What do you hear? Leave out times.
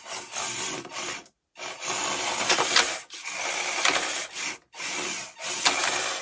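Antweight combat robots driving and fighting on a wooden arena floor: small drive motors whirring in stop-start spurts, with wheels and plastic bodies scraping and knocking on the board.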